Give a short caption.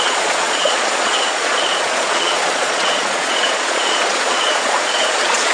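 Shallow stream running steadily.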